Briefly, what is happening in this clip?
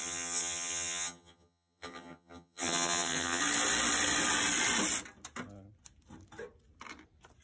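A handheld power tool running in two steady bursts.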